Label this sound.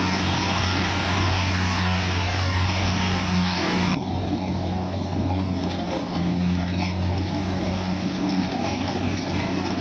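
combine harvester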